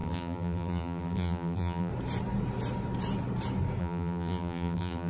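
Lime rind being zested on a microplane rasp grater: soft, rhythmic scraping strokes about twice a second.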